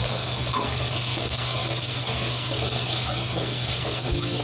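Turkey berries, diced potato and soya chunks sizzling in hot oil in a steel kadai while a metal spatula stirs them, with a few sharp clinks and scrapes of the spatula against the pan.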